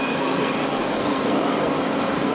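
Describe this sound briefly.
Edge ONE fractional CO2 laser running during treatment.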